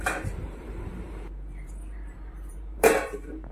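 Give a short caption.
Stainless-steel kitchenware clinking: several light metal knocks.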